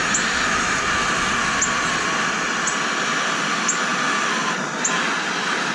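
Handheld gas torch burning steadily with a constant hissing flame, heating corroded, seized bolts in a horn chamber to free them. Faint short high chirps recur about once a second over the hiss.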